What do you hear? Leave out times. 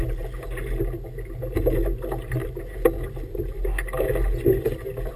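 Choppy water slapping unevenly against the hull of a rigid inflatable boat, over a steady low rumble.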